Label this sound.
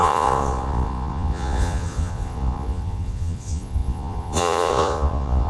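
breathing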